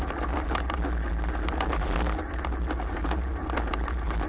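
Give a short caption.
Loud, continuous low rumble of a vehicle riding over a rough dirt track, heard from a camera mounted on it, with many small knocks and rattles from the bumps throughout.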